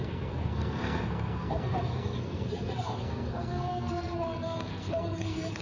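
Bomber-class stock cars running on a short oval track, a low steady engine sound, under the chatter of a grandstand crowd.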